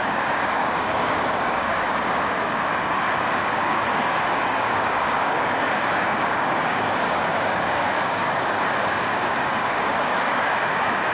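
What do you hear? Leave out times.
Ilyushin Il-62M airliner's four rear-mounted Soloviev D-30KU turbofans running at climb power, a steady jet roar from the departing aircraft.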